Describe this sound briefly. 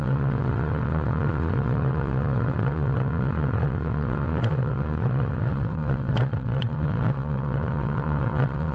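Offshore racing powerboat's engines running hard at speed, a steady loud drone heard from inside the boat's enclosed cockpit canopy.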